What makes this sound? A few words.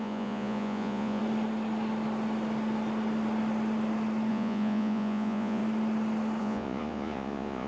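engine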